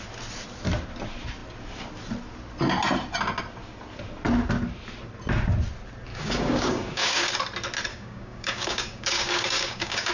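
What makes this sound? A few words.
dishes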